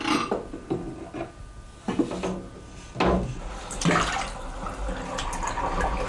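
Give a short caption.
Dishes being washed by hand in a sink full of water: water sloshing and splashing, with sharp clinks and knocks of crockery against the sink now and then.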